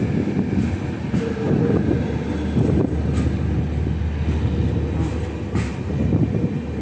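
Passenger train rolling along the track, heard from inside the coach: a steady low rumble with a few scattered knocks from the wheels.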